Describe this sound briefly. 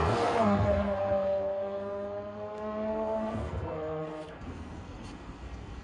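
Ferrari 599 GTO's V12 idling.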